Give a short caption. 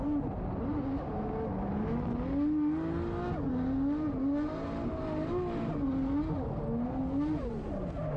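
Turbocharged Nissan Skyline R33 drift car heard from inside the cabin, driven hard in third gear, its engine revs rising and falling again and again as the throttle is worked.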